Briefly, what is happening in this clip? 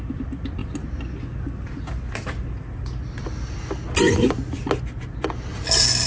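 Transmission fluid being hand-pumped from the bottle up a hose into the transmission fill hole.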